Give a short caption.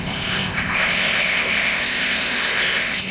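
Turbocharged Subaru flat-four engines launching at full throttle off a drag start.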